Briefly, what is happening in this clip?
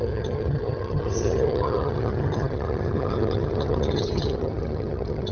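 A DIY electric scooter passes close by at speed.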